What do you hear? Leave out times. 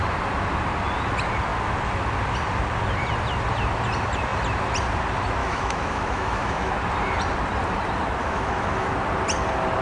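Outdoor ambience of wild birds: brief, high chirps scattered throughout over a steady hiss.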